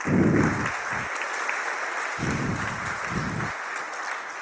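Audience applauding: steady clapping throughout, with two low rumbles underneath, about half a second and two and a half seconds in.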